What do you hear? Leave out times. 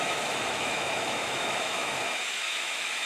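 F-35 Lightning II's single F135 turbofan running at ground idle: a steady rushing noise under a high whine of several held tones.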